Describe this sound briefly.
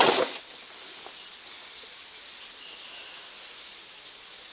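Sugar and fruit being handled in large glass jars.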